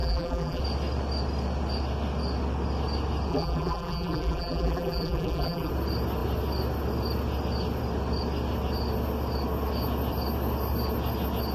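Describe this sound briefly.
Night insects chirping in a steady, even rhythm of high pulses, over a low steady hum.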